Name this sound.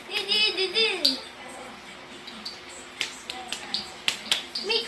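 child voice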